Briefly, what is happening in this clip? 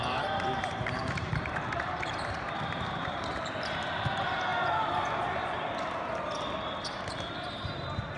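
Volleyball rally on an indoor hall court: the ball is struck several times in sharp slaps.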